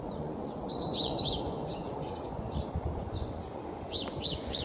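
Songbirds chirping: a quick run of short, high, chirping notes in the first couple of seconds and another run of about four near the end, over a steady low background hiss.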